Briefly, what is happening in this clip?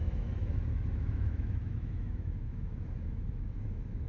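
Motorcycle engines running in a slow-moving pack of bikes, picked up by a helmet-mounted camera as a steady heavy low rumble.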